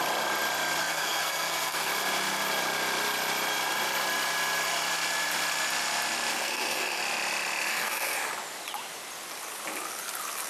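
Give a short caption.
A small motor runs with a steady hum and high whine.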